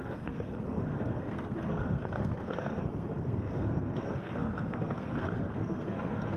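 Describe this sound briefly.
Wind buffeting the bike-mounted camera's microphone together with mountain bike tyres rolling over gravel on a fast descent.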